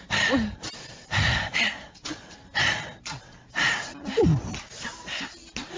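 A person's breathy sighs and gasps, about one a second, some with a short voiced moan that falls in pitch, the clearest about two-thirds of the way through.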